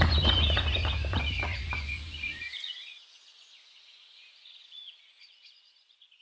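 Birds chirping, with clapping and a low hum underneath that fade out about two and a half seconds in; the birdsong then fades away near the end.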